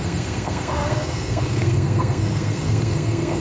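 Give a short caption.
Backyard chickens clucking now and then.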